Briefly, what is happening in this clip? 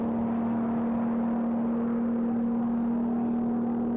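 Nissan GT-R racing past at very high speed.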